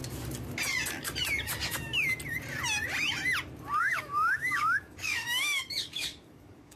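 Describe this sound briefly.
Ringneck parrots calling: quick runs of high squawks, squeaks and rising and falling whistled chirps, with short pauses between runs.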